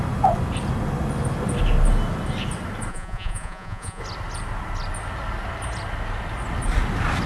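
Small birds chirping in short, scattered calls over a low, steady background rumble, with a soft low thud about one and a half seconds in.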